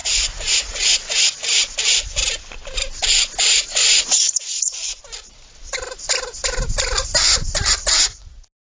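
Brown lemming (Lemmus trimucronatus) giving a rapid series of short, high squeaks, about four to five a second. The calls break off for a second or so in the middle, resume, and stop about eight and a half seconds in, over a faint low rumble.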